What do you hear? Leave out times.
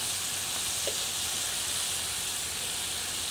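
Beef pieces sizzling steadily as they brown in butter in a hot pan, with a few light clicks of metal tongs against the pan as the pieces are turned over.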